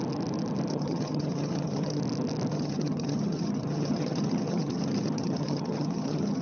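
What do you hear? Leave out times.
Wind rushing over the microphone of a bicycle speeding downhill.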